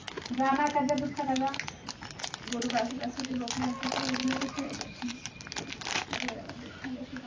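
Foil-lined plastic wrapper of a chocolate wafer bar crinkling and tearing as it is peeled open, with many quick crackles. A low voice sounds faintly underneath for most of it.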